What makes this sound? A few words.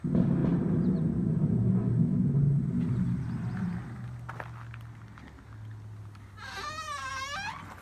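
door hinge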